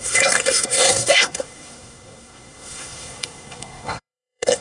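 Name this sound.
hand tools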